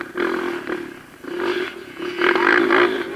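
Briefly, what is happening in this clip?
Kawasaki KLX150 dirt bike's single-cylinder four-stroke engine revving up and down as it is ridden around a dirt motocross track, heard close from the bike itself.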